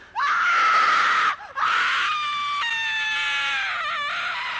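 Jump-scare scream: a loud, shrill scream starting just after the start, a brief break about one and a half seconds in, then one long wavering scream slowly falling in pitch.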